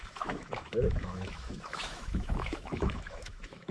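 Wind rumbling on the microphone aboard a bass boat, with scattered small knocks and a brief muffled voice about a second in.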